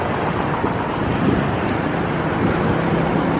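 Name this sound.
traffic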